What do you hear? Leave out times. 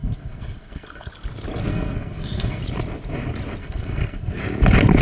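Stand-up paddle board being paddled: water sloshing and paddle noise.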